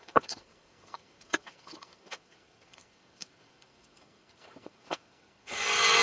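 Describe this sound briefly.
Light clicks and knocks of steel bolts and coupler nuts being handled on a wooden beam.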